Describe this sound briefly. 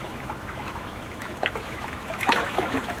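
Water splashing and trickling as sprint kayak paddles strike the water, with a few sharper splashes standing out now and then.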